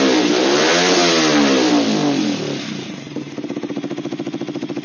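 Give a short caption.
Yamaha R15 V3's single-cylinder engine through an R9 Misano aftermarket racing exhaust, idling.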